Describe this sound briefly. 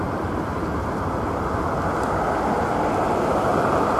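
Jet engine noise from a Boeing 737-800's CFM56-7B turbofans as the airliner climbs away after takeoff.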